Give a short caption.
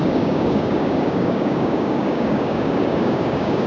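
Sea surf washing onto the beach, a steady noise with wind buffeting the microphone.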